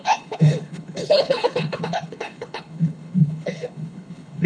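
A one-year-old baby laughing in a string of short bursts.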